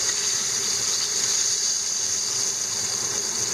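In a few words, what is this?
deep frying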